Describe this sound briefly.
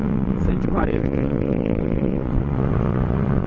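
Honda CG Fan 150's single-cylinder four-stroke engine running at steady high revs through an aftermarket Torbal Racing exhaust, heard from the rider's seat.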